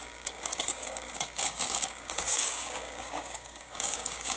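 Small clear plastic bag of resin kit parts being handled and pressed between the fingers: scattered soft crinkles and little clicks.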